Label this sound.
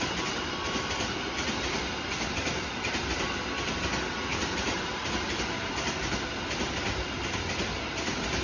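freight train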